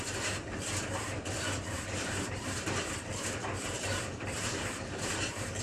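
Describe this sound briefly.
Farm tractor's diesel engine idling steadily, a low, even running with fast regular pulses.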